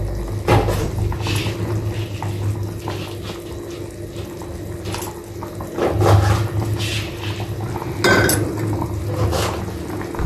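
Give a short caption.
Paneer curry gravy bubbling faintly as it boils in a kadai, with scattered clinks and knocks of a spatula against the pan and a faint steady hum.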